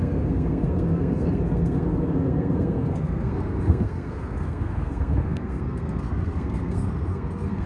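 Steady cabin noise of an Airbus A321neo airliner in flight, a low, even rush of air and engine noise heard from inside the cabin, with one soft knock about three and a half seconds in.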